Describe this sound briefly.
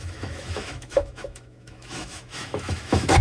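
Adjustable oil filter wrench being turned on a tight oil filter to loosen it: metal scraping and rubbing with scattered sharp clicks and knocks.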